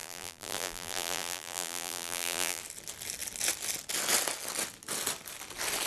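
Plastic packaging bag crinkling in irregular bursts as hands handle it and open it.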